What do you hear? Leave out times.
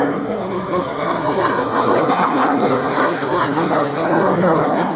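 Military jet aircraft flying past overhead: steady, loud jet engine noise.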